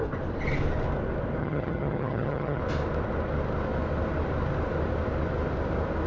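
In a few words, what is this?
bus engine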